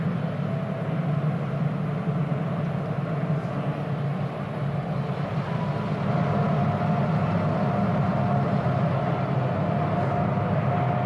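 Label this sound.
race cars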